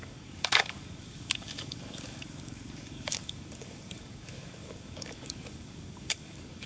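A muddy plastic toy excavator being handled and scrubbed with a sponge in a basin of muddy water, with a few sharp clicks of the toy knocking about half a second and half a second in, over a steady low rumble.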